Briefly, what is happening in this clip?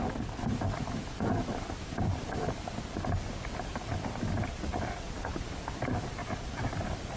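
Irregular, muffled taps and clicks underwater, as an American signal crayfish's claws and legs move over the plastic mesh of a trap.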